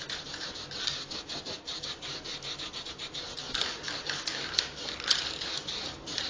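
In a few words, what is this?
spray can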